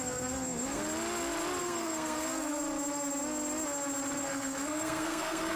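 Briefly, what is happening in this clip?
Electric motors and propellers of a 250-size FPV racing quadcopter, heard from on board, whining with a pitch that rises and falls constantly as the throttle is worked through turns.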